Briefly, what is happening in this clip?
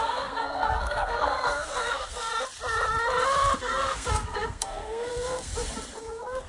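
A flock of chickens clucking and squawking without a break, several birds calling over one another: a ruckus in the flock, the hens squabbling.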